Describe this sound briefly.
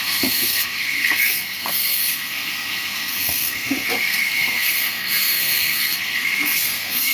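Vertical bandsaw running and cutting timber: a steady high-pitched hiss of the blade in the wood, pulsing as each slab is fed through. A few short knocks of wood are heard along the way.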